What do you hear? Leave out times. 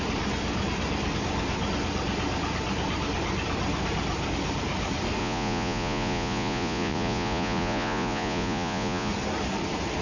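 Band sawmill blade cutting through a hard teak log, with the mill's motor running: a loud, steady grinding whine that holds unbroken throughout.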